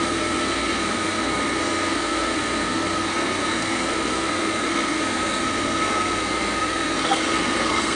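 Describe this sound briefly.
Small DC motor of a toy borewell drilling rig running steadily with a constant whine while its drill bit bores into wet mud.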